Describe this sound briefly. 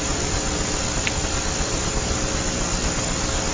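Steady background hiss of the recording.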